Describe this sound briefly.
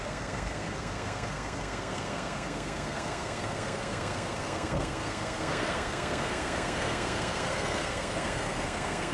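Diesel engine of a MAN TGA 18.530 tractor unit with a tipper trailer, running and growing gradually louder.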